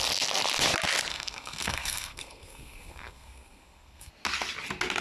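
Cellophane shrink-wrap crinkling and tearing as it is pulled off a plastic CD jewel case, with a few sharp crackles, dying away about two and a half seconds in. A short burst of plastic crinkling and clicks comes near the end.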